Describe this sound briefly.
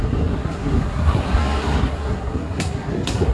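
Wind buffeting the microphone with a steady low rumble.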